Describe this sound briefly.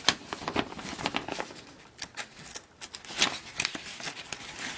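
Paper instruction sheets rustling and crinkling as they are handled, turned and folded: a busy run of short, sharp paper crackles and rustles.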